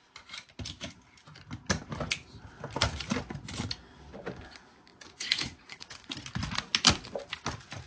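Irregular sharp clicks and crackles, in clusters, of hands prying and peeling the thin driver circuit-board strip off the edge of a laptop LCD panel.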